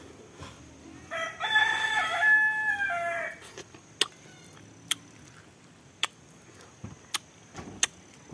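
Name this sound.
rooster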